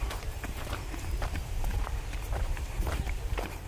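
Footsteps on dry, bare soil: irregular short crunches a few times a second, over a steady low rumble.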